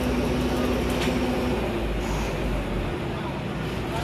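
Engine of a road roller running steadily on a road-paving job, with a low rumble. A steady hum in it stops a little under halfway through.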